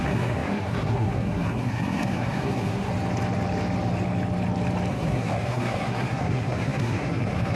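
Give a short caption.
Small waves lapping gently over low rocks and tide pools on a calm sea, a light murmur of water, with a steady low hum underneath.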